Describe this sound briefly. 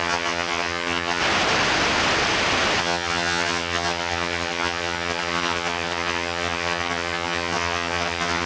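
Rushing white water splashing over rocks. A few separate splashes and drips come first.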